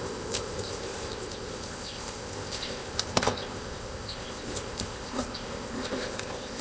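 Honeybees of an opened Buckfast colony buzzing in a steady, faint hum, with a few light clicks about halfway through and again near the end.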